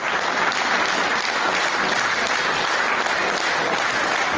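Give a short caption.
Audience applauding, a dense, steady clapping from many hands.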